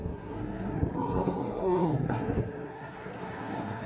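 Street traffic and wind noise heard from a moving pulled rickshaw, with a person's voice briefly in the middle.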